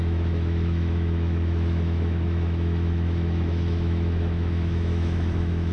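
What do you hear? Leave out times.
Outboard motor pushing a small skiff at a steady cruising speed: a constant engine drone that holds one pitch, over the hiss of water and wind.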